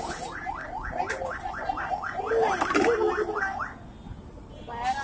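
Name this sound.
chirping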